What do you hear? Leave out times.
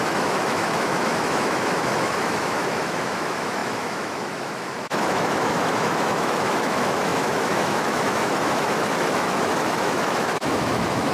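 Fast mountain river rushing over rocks in whitewater rapids: a steady, even rush of water noise. Its level jumps abruptly a few times.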